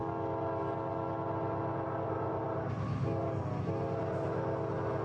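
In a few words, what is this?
train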